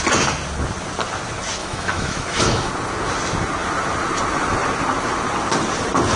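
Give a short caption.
Door being handled: a few sharp knocks and clicks.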